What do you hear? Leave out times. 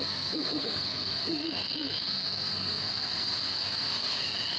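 Night ambience: a steady high-pitched insect chorus.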